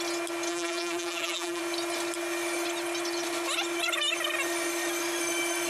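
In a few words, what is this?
hobby knife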